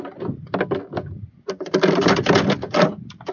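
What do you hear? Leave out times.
Aluminium screen of a highbanker's hopper being slid back into its frame.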